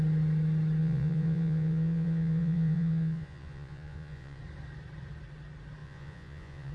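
Mercedes-Benz W210 E-Class heard from inside the cabin while cruising: a steady engine drone over road noise. It drops sharply in level about three and a half seconds in and swells back near the end.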